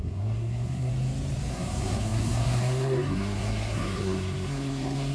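Mercury Marauder's 4.6-litre 32-valve V8 under hard acceleration, heard from inside the cabin. The engine note climbs steadily for about four seconds, then holds nearly level at high revs over air and road noise.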